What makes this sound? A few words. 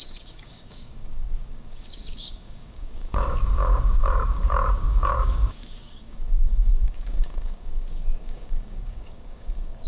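bird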